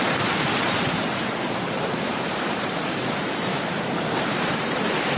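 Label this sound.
sea waves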